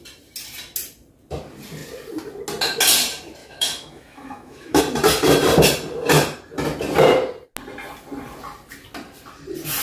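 Irregular clinking and clattering of dishes, pots and cutlery, with a steady hiss coming in right at the end.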